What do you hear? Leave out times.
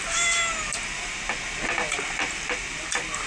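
Close-up eating sounds of a person eating rice and pork with the hand: many sharp wet clicks of chewing and lip-smacking. A cat meows several times, in short calls.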